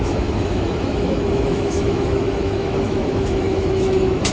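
Kawasaki R142A subway car under way, heard from on board: steady running noise with a whine at a nearly level pitch that slowly sags a little, and one sharp click near the end.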